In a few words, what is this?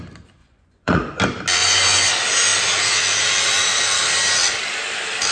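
angle grinder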